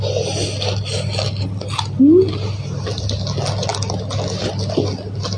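Close-up biting and chewing of a fried eggplant fritter (bakwan terong), with crackly mouth sounds and a few small clicks over a steady low hum. A short rising tone about two seconds in is the loudest moment.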